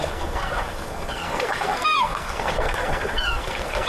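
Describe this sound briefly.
Birds calling: many short, hooked chirps repeated throughout, over a faint low rumble.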